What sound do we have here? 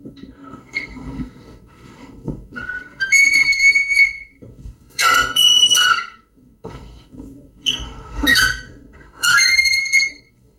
Sound effects > Other mechanisms, engines, machines
METLFric-Samsung Galaxy Smartphone, CU Movements, Squeaks, Squeals Nicholas Judy TDC
Metal movements, squeaks and squeals.
squeak, Phone-recording, squeal, movement, metal